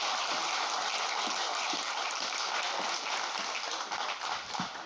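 Audience applauding, a dense patter of many hands clapping that thins out and fades away near the end.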